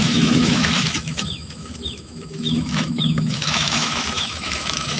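Dense ferns and grass rustling as they are pushed aside by hand, in two spells, over a steady high insect buzz.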